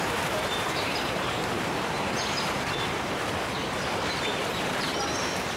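Steady outdoor ambient noise with a few short, faint, high chirps scattered through it, likely birds.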